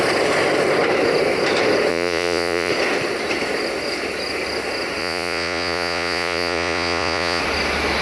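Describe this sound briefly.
Two-car diesel multiple unit running along the track.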